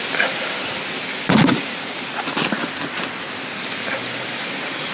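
A single shot from a wooden longbow: one short, loud thump of the released string about a second in, with a few faint ticks around it.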